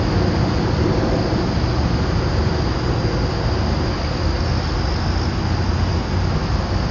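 Steady outdoor background noise: a low, even rumble with a constant thin high-pitched drone above it, typical of crickets or other insects.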